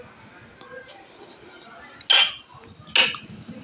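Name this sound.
kiss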